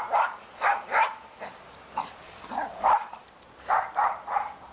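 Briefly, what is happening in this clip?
Dog barking in play while dogs chase each other: about fifteen short barks in quick runs of two to four.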